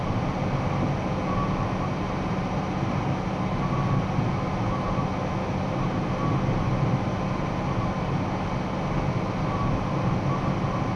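Box truck cruising at steady highway speed, about 66 mph, heard from inside the cab: a constant drone of engine and road noise, with a low hum and no change in pace.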